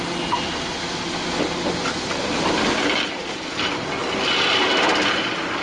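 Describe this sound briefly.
Kobelco hydraulic excavator running as its vibro sinker clamp grips a steel sheet pile and lifts it, with the steel knocking and scraping.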